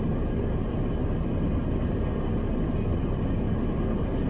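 Steady low rumble inside a parked car's cabin, with one faint click about three seconds in.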